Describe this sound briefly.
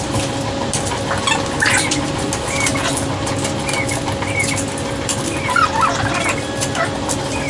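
Green painter's tape being peeled off a painted wooden chair seat and crumpled by hand: soft crackles and small rips, over a faint steady hum.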